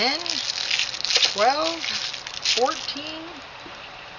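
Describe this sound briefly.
Clear plastic bags holding silicone molds crinkling and rustling as they are picked up and laid down one after another.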